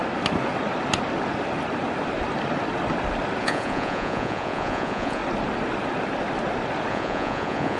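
Steady rushing of a shallow stream flowing over rocks, with a few short sharp clicks: two close together near the start and one about three and a half seconds in.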